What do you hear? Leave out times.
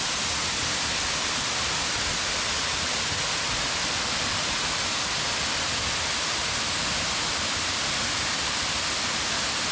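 Waterfall pouring over a rock ledge.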